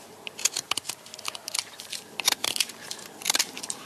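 Tanto blade of a survival baton whittling a damp, knotty stick: a string of short, irregular scraping cuts as the blade shaves the wood, which resists the blade.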